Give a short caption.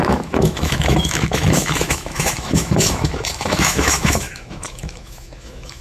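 Handling noise from a bundle of crochet hooks being sorted in the hand.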